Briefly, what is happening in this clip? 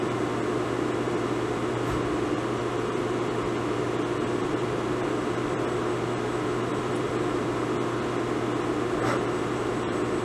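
CNC vertical milling machine running a touch-probe cycle: a steady hum and whir from the machine's fans and axis drives.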